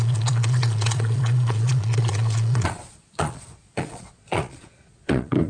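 Rice porridge bubbling in a saucepan on an induction cooktop: a dense crackle of small pops over a steady low hum, which cuts off about two and a half seconds in. About five separate knocks and clatters follow as the pot and a wooden spoon are handled on a table.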